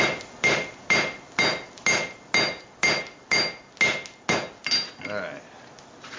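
Four-pound hand hammer striking a welding-hot layered steel billet on an anvil, about two blows a second, each with a clear ring from the anvil; the blows stop about four and a half seconds in. The hits sound solid, which the smith hopes means the layers are forge-welding together.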